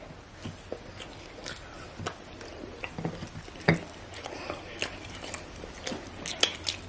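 People eating roasted meat and ugali by hand: quiet chewing and biting with scattered small clicks and taps of fingers and food on plates, the sharpest about three and a half seconds in.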